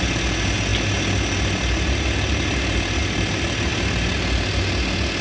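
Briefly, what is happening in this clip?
A vehicle engine idling steadily: a low, even hum with no change in speed.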